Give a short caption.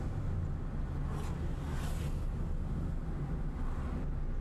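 Car on the move: a steady, loud low rumble of engine and road noise.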